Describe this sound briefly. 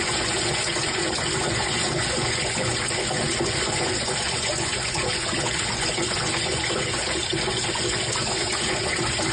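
Running water gushing steadily, a continuous rush with no break.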